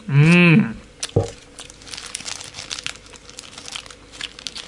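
A man's wordless "mmm" hum, rising then falling in pitch, while eating a crunchy snack. A sharp click follows, then soft crinkling and crunching of the snack and its wrapper.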